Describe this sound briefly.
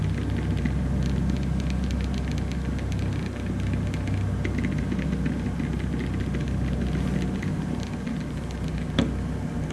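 12 V stepper motor driven by an Adafruit Motor Shield, stepping through its test routine: a faint, rapid run of ticks over a low steady hum.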